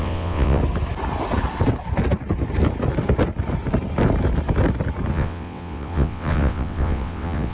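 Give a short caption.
Heavy wind buffeting the microphone at a moving train's window, over the steady rumble of the running train.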